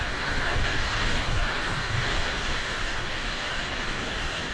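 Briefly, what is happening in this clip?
River rapids rushing and churning, a steady hiss of white water heard close up from a kayak running them.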